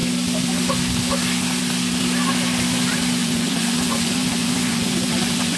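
Hot oil sizzling steadily in a wok as scallops deep-fry, with scattered small crackles, over a steady low hum.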